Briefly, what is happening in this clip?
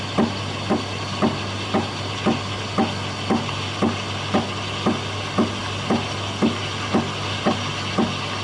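Breville Barista Express steam wand steaming non-dairy milk in a stainless steel pitcher.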